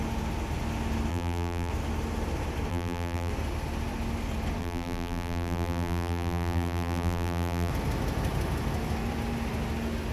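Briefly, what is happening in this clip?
Steady low hum of heavy diesel engines: a Hino dump truck idling and a Doosan DX140W wheeled excavator working as it loads soil into the truck.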